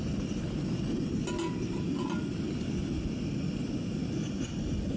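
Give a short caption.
Steady low rumble of motorcycle riding noise, engine and wind on the microphone.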